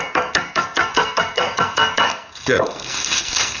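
Tortilla chips in a plastic zip-top bag being pounded on a wooden cutting board and crushed to crumbs, rapid knocks about six or seven a second that stop a little over two seconds in.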